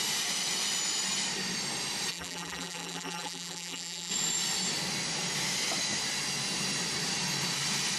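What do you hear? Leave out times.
Freight train cars rolling past, heard from inside a car, with steel wheels squealing.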